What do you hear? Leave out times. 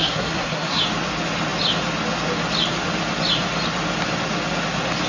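Early-1950s Pontiac sedan's engine idling with a steady low hum.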